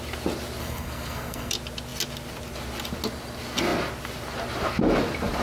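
Scattered small clicks and taps of hands handling a wire connector, with a louder knock about four and a half seconds in.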